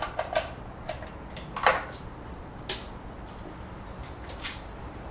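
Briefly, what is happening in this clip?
Handling noise as a 3D printer's power cable is connected and plugged in: a dozen or so irregular light clicks and knocks.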